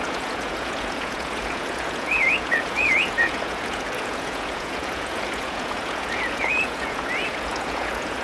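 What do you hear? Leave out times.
Steady rush of running water in the otter pool.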